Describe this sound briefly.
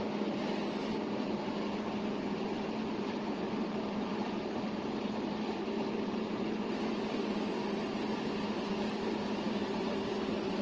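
KFQ1300-2000 high-speed paper slitting and rewinding machine running.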